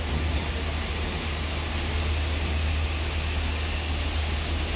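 Diesel engine of an intercity bus running at low speed close by, a steady deep drone, under the even hiss of heavy rain.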